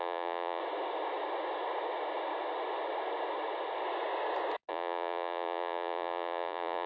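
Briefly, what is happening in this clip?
FM radio receiver hiss with the squelch open, no station heard on the SO-50 satellite's downlink frequency.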